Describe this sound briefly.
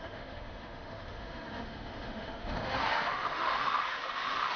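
Longboard wheels rolling on asphalt, growing louder as the board comes closer.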